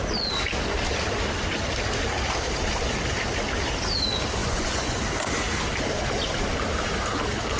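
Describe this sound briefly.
Outdoor ambience: a steady rush like running water.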